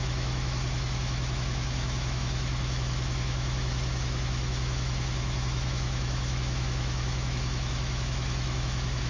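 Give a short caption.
1939 Graham's six-cylinder engine idling steadily under the open hood, running after its ignition starter switch was repaired.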